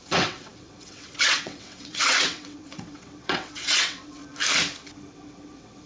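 Fresh corn husks being torn off ears of sweet corn by hand: about six short, crisp ripping sounds, the first the loudest, then they stop.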